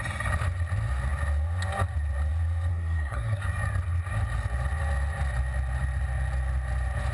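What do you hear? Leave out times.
Side-by-side UTV's engine running while it drives a rough dirt trail, heard from inside the open cab: a steady low drone that swells and eases with the throttle.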